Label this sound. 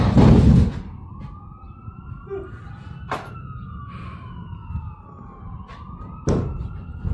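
power tool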